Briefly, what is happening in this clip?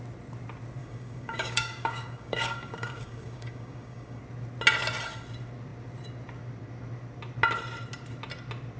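Metal spoon scooping sautéed onions, celery and apples out of a metal sauté pan into a stainless steel mixing bowl.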